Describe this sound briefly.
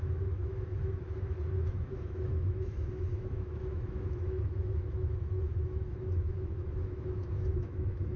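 Wind rumbling on a bike-mounted camera's microphone as a mountain bike rolls on asphalt in a pack, with a steady hum from knobby tyres on the pavement.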